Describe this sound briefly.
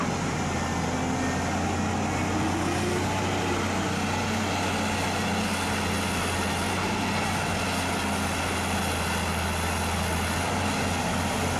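Diesel engine of a Hyundai Robex 290LC-3 crawler excavator running steadily while it digs and loads soil into a dump truck. Its pitch rises briefly a few times as the hydraulics take load.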